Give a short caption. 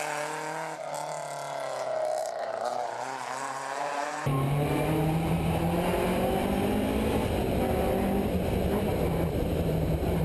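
BMW M3 E30 rally car's four-cylinder engine at race pace, heard inside the car, revving up and down through the gears.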